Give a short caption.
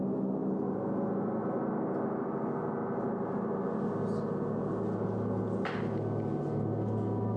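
Large gong played with felt-headed mallets, ringing in a sustained wash of many overlapping tones.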